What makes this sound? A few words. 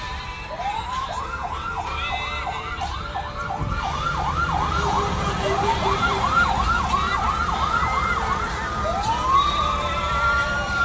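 siren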